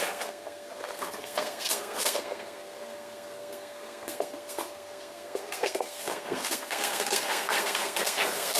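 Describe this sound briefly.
Dry rice grains hissing and rattling as a ferret digs, burrows and rolls in a plastic tub full of rice.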